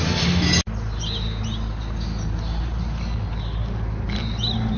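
Small birds chirping in short, scattered calls over a steady low background rumble outdoors.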